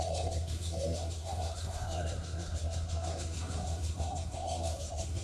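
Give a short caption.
Spotted dove cooing.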